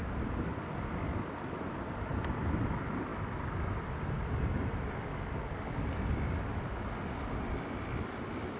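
MBB-Kawasaki BK117 twin-turbine helicopter hover-taxiing low, its rotor and engines making a steady noise, with a faint high turbine whine that grows stronger from about halfway through.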